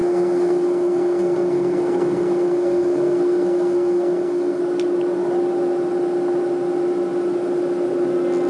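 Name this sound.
jointer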